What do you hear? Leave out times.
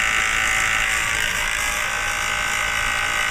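Small electric fan running steadily, a whirring buzz with a few steady tones over an even hiss.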